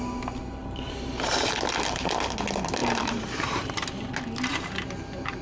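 Crinkling and rustling of plastic packaging as shredded cheese is handled, loudest for about two seconds, then lighter scattered clicks and rustles.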